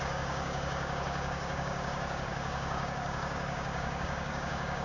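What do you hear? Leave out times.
Kubota 2201 tractor's diesel engine running steadily as the tractor is driven.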